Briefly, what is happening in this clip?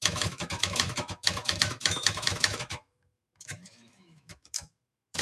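Brother Charger 11 manual portable typewriter being typed on.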